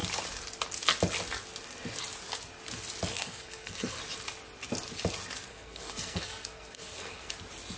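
Wooden spoon stirring thick cookie dough in a glass mixing bowl: soft wet squelches with irregular knocks of the spoon against the bowl, roughly one a second.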